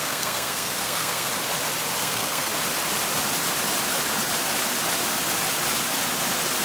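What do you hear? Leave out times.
Steady rush of a small waterfall splashing down onto rocks.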